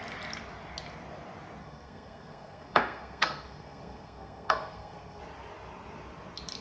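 Liquid poured from a cup into a small plastic container, trickling and dripping, then three sharp knocks of a cup and glass against the hard worktop. Near the end comes a second short pour from a small glass, with drips.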